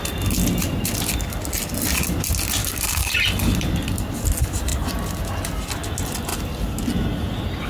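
Plastic and foil candy wrapper crinkling and crackling as fingers twist it open around a toffee, busiest from about one and a half to three seconds in.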